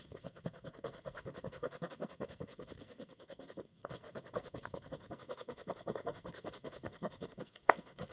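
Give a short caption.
Latex coating being scraped off a lottery scratch-off ticket in quick, rapid strokes.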